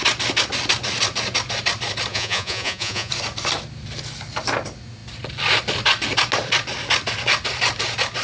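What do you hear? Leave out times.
Scissors cutting green construction paper into strips: a dense, crisp rasp of the blades working through the paper in two long cuts.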